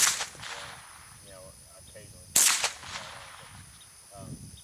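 Colt Stagecoach .22 LR semi-automatic rifle fired twice, the shots about two and a half seconds apart, each a sharp crack that trails off briefly.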